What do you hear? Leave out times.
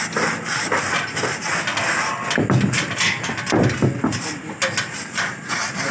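Paintbrush scrubbing paint onto a rusty corrugated metal roof sheet, a steady scratchy rubbing.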